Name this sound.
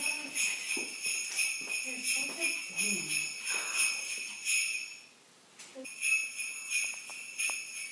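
bell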